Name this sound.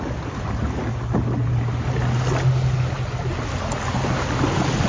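boat engine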